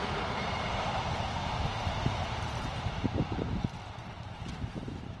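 Tail of a freight train of empty flat wagons and its brake van rolling away over the rails: a rattling rumble that fades steadily, with a few low knocks from the wheels about halfway through.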